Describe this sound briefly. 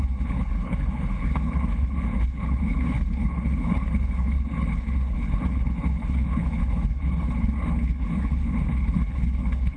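Steady, loud wind rumble on a GoPro mounted on a moving road bike, with road and tyre noise underneath, unchanging as the bike rolls along at speed.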